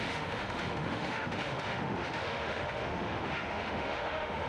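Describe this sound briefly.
Bulleid Battle of Britain class steam locomotive 34067 Tangmere working hard uphill with a passenger train.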